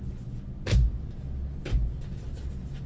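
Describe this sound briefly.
A stack of Bowman baseball cards being flipped through by hand, one card at a time, with about seven short, sharp card flicks at irregular intervals. Under them is a faint steady low hum.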